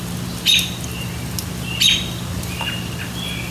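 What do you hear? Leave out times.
Small birds chirping.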